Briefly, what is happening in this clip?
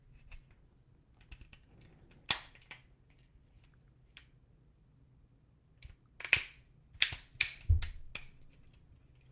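Plastic clips of an LG TV remote's casing snapping loose as a guitar pick pries the two halves apart: scattered sharp clicks.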